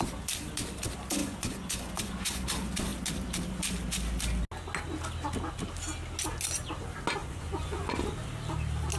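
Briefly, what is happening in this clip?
Stone pestle pounding peanuts in a heavy stone mortar.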